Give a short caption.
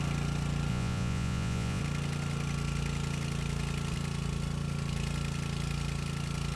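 The small gas engine on a 25-gallon sprayer cart starting up.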